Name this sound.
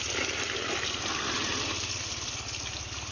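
watering can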